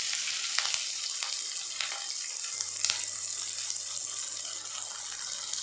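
Sliced onions sizzling in hot oil in a nonstick pan, a steady hiss with a few clicks of a wooden spoon against the pan in the first half.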